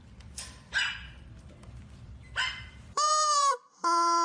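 A puppy's short, soft yips and whimpers, a few times, while it feeds from a bottle. Then, about three seconds in, two loud squeaks from a squeaky plastic toy, the first dipping in pitch at its end and the second lower and held steady.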